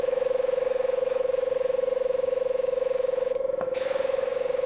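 Airbrush spraying paint: a steady hiss of air through the airbrush that stops for a moment about three and a half seconds in and starts again. Under it, a small air compressor runs with a steady buzz.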